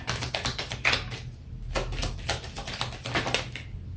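Tarot cards being shuffled in the hands: a quick, irregular run of faint clicks and flicks, thinning briefly in the middle.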